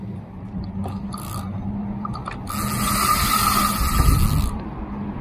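Penn Spinfisher VI spinning reel whirring steadily for about two seconds, starting about two and a half seconds in, with a hooked tarpon on the line.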